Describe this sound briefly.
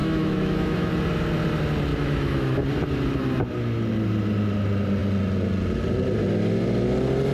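Sportbike inline-four engine running under riding load, its pitch climbing with the throttle and dropping sharply at each gear change.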